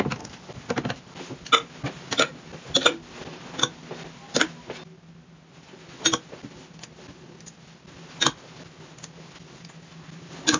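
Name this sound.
clothes hanger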